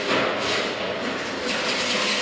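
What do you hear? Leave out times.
Automatic double-spiral chain link fence machine running: a dense, continuous mechanical clatter.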